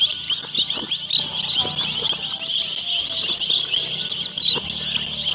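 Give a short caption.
A basin full of young chicks peeping constantly, a dense chatter of many overlapping high cheeps, with a few soft knocks from handling.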